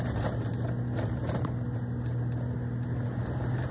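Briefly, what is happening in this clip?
Double-decker bus running on the road, heard from inside the cabin: a steady engine and road noise with a strong low hum that steps up and down in pitch a few times.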